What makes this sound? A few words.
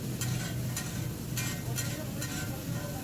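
spatula on griddle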